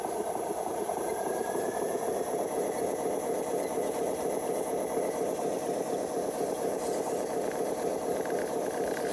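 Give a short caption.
Remote-control Hino 500 model truck driving over grass and dirt with a loaded trailer, giving a steady, rapidly pulsing engine-like running sound. It drops a little in level as the truck moves away and rises again as it comes back.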